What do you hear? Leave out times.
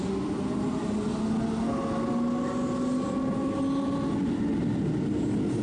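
A Keihan electric train accelerating past: the rising whine of its traction motors.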